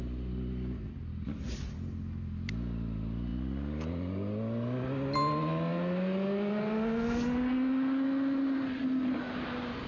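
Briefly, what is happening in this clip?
Honda CB1000R inline-four engine running at low revs.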